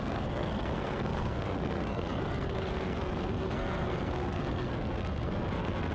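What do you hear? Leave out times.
Formel Easter single-seater race car at racing speed, heard from the cockpit: a loud, dense engine and rushing noise.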